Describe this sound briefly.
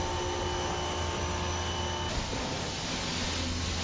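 Pressure washer spraying water onto a car body: a steady hiss of spray over the low hum of the pump, in several short cuts.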